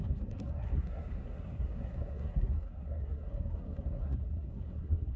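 Steady low road rumble inside a truck's cab driving at highway speed on a rain-soaked road, tyres hissing on the wet surface.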